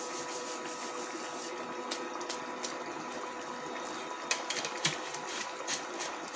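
Plug-in electric cooker running with a steady hum under a pot of dal lobia (lentil and black-eyed pea curry) simmering, with scattered soft pops from the bubbling sauce.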